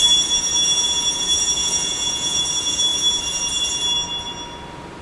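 Altar bell rung at the elevation of the consecrated chalice, one bright multi-toned ring that starts suddenly and fades out over about five seconds.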